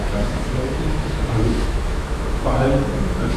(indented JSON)
{
  "title": "bottrop, quadrat, josef albers museum",
  "date": "2011-02-10 16:03:00",
  "description": "inside the museum dureing the AD Reinhardt exhibition while a guide introduces the art works\nsoundmap d - social ambiences, art spaces and topographic field recordings",
  "latitude": "51.53",
  "longitude": "6.92",
  "altitude": "48",
  "timezone": "Europe/Berlin"
}